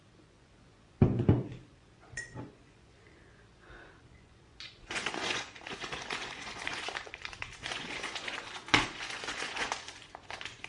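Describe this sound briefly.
Tea pouring from a French press into a ceramic mug, rising in pitch as the mug fills.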